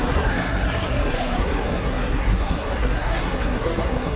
Rue Beaumont, Uewerstad, Luxemburg - street corner, outside pub ambience
Rue Beaumont, Brasserie Vis à Vis, sitting outside a the street corner, weekend ambience
(Olympus LS5, Primo EM172)